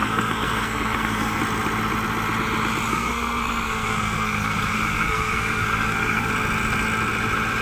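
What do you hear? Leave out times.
Diesel engine of a Shantui mini crawler bulldozer running steadily as it pushes earth.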